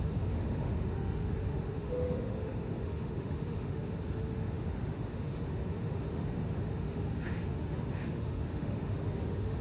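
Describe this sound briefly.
Steady, deep engine and airflow noise inside an Airbus A320-200's passenger cabin.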